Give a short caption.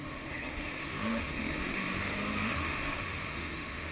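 Motocross bike engine ridden hard.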